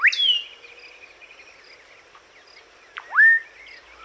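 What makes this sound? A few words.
bird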